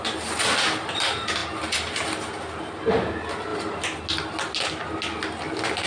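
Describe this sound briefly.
Clear plastic packaging crinkling and crackling in the hands as wristwatches in plastic sleeves are unwrapped and handled, in irregular sharp crackles.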